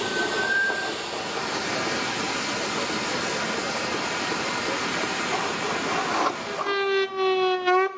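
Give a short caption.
Steam whistles on steam traction engines sounding over a steady hiss of escaping steam.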